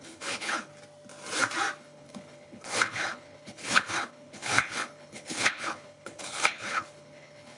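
Kitchen knife slicing through a red onion on a wooden cutting board: short crunching strokes about once a second, each cut ending on the board.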